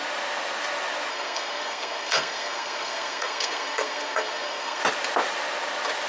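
A handful of small, sharp metallic clicks and taps from fiddly little screws being handled against a linear amplifier's metal chassis, the sharpest about two seconds in and the rest scattered through the middle.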